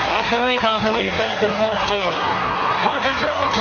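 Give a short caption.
Gymnasium game noise at a basketball game: a crowd of voices shouting and cheering, with sneakers squeaking on the hardwood court and the ball bouncing.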